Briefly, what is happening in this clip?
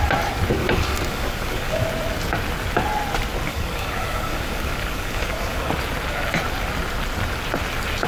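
Chicken legs and onions simmering in a Coca-Cola sauce in a large pan over an open fire: a faint, steady sizzling and bubbling, with scattered sharp pops and clicks.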